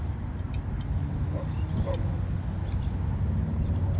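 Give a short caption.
Steady low rumble of distant city traffic, with engine hums that rise and fall as vehicles pass.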